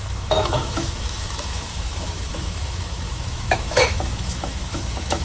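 Pork and raw shrimp filling sizzling in a hot frying pan as it is stirred, with a few sharp knocks of the utensil against the pan in the second half.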